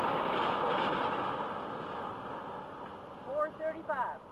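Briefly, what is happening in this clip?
Autorack freight cars rolling past on the rails.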